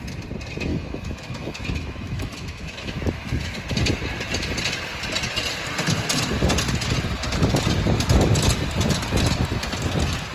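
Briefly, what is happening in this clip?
Miniature live-steam locomotive hauling a passenger riding car on a raised track, a steady clattering run that grows louder as it approaches and passes close by.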